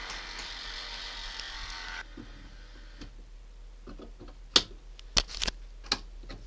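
The rotator motor of a homemade mini tornado siren running with a steady grinding buzz, then cutting off suddenly about two seconds in as it is switched off. A few sharp clicks follow.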